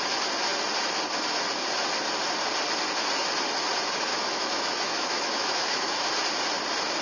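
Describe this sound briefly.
Steady road and wind noise of a car driving at speed: an even hiss with no breaks or changes.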